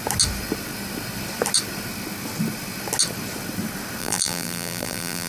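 Four short, sharp clicks about a second or so apart, one per key press as a code is typed a character at a time on an Android tablet's on-screen keyboard.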